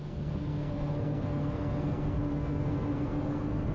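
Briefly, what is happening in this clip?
Fast-running charter boat at speed: wind buffeting the microphone and water rushing and slapping against the hull.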